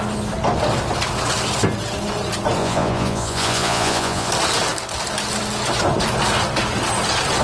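Excavator bucket crushing and breaking up wooden house-framing debris, with irregular cracks and crunches of splintering lumber. The 40,000-pound excavator's diesel engine runs steadily underneath.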